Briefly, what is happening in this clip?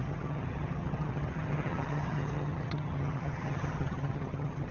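Busy road traffic heard from a moving bicycle.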